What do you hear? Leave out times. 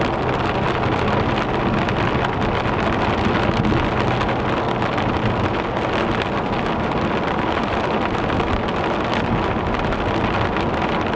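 Heavy rain drumming on a moving car and hissing tyres on a flooded road, heard from inside the car, with a low engine hum that fades in and out.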